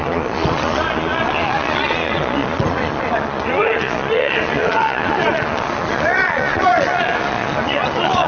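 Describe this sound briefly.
Footballers' voices shouting and calling across an outdoor pitch, with a few dull thuds of the ball being kicked.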